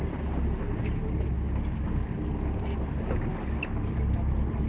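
Wind buffeting the microphone over the low, steady rumble of a fishing boat.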